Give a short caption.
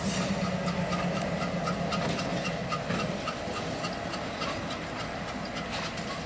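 Diesel train passing close by.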